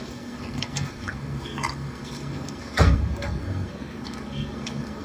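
Dog taking food from a hand at a wire kennel gate: scattered small clicks and mouth sounds, with one louder thump about three seconds in, over a steady low hum.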